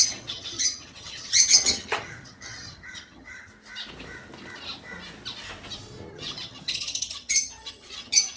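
Zebra finches calling: a string of short, high calls throughout, with a run of quickly repeated notes about two to four seconds in, mixed with brief wing flutters.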